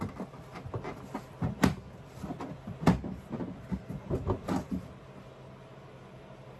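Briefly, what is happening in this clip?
Plastic inner trim panel of a hatchback tailgate being handled and pressed into place by hand.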